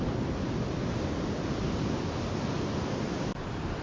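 Steady wash of ocean surf, mixed with wind rumbling on the microphone.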